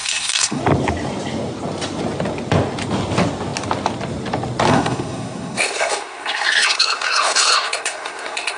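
Workshop handling noises: scattered sharp clicks and knocks of parts and tools being moved. From about five and a half seconds in there is a denser spell of light, quick rattling and clinking.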